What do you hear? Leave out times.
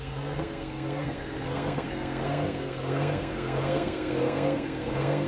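Pickup truck doing a burnout.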